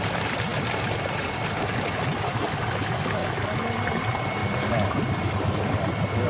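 Water from a hose pipe pouring and splashing into a fish-rearing net pen in a pond: a faint, steady rush of water.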